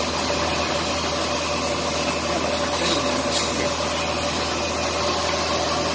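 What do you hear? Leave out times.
Machine-shop machinery running steadily: a constant low drone with a steady whine over it.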